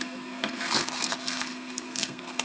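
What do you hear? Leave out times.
Trading-card hobby box being opened and its foil-wrapped card packs handled and set down on a table: scattered crinkling and rustling.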